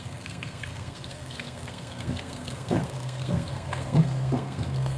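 Blue marlin steak pieces deep-frying in a wok of hot oil: a steady sizzle with scattered pops and crackles.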